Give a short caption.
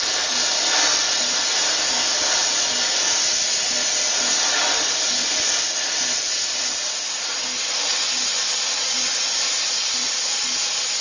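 Oxy-acetylene torch with a Harris No. 5 welding/brazing tip burning with a steady hiss as its flame heats and melts the edge of a steel plate.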